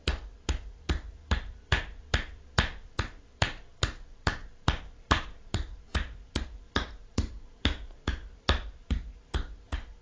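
Thumping massage: steady percussive strokes on a body, about two and a half a second, each a short sharp thump.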